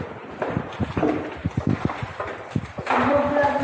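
Footsteps knocking on a hard tiled hallway floor, irregular and echoing lightly, with one louder step about two seconds in. A person's voice holds a drawn-out sound from about three seconds in.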